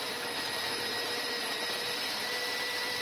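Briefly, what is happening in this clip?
Cordless drill boring a hole in a wood board with a Forstner bit, its motor running steadily under load.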